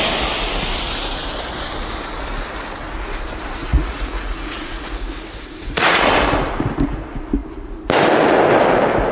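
A small single-shot firework tube (Glamour Shot) is lit: its fuse hisses, a sharp launch crack comes about five and a half seconds in, and the shell breaks overhead in a loud burst about two seconds later.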